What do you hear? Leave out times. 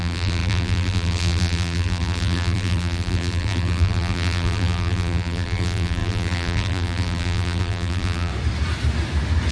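Covered hopper cars of a slow-moving CSX freight train rolling past, a steady low rumble of wheels on rail.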